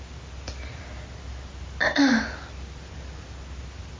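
A young woman coughing once, a short sharp cough about halfway through.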